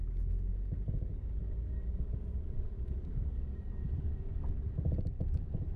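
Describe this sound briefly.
A car driving over bumps, heard from inside the cabin: a low road rumble with irregular knocks and rattles from the suspension. This is the fault noise whose cause is being put to viewers to diagnose.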